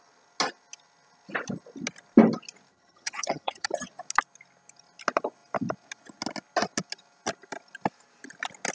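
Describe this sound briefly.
Irregular clicking, scratching and light knocks of a tabby cat's claws scrabbling on a wall and a quilt-draped board as it climbs.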